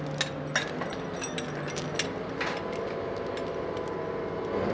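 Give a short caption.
Steel lifting chains clanking and rattling irregularly against the crane hook and each other as they are handled, over the steady hum of the mobile crane's diesel engine.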